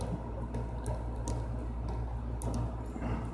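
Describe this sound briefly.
Plastic-wrapped card of a magnet set being handled.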